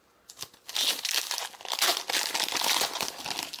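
Foil Pokémon TCG booster pack wrapper crinkling as it is torn open and the cards are pulled out, starting about half a second in and thickening into continuous crackling.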